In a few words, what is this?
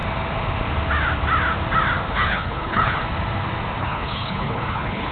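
crow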